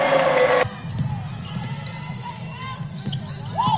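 Loud arena crowd noise that cuts off abruptly under a second in, followed by quieter live court sound: a basketball being dribbled on hardwood and sneakers squeaking.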